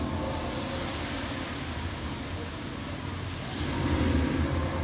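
Rushing noise of a giant swing amusement ride as its arm carrying the riders swings past, swelling at the start and again about four seconds in.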